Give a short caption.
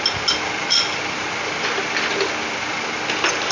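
Metal spoons clinking against small bowls while sardines are eaten.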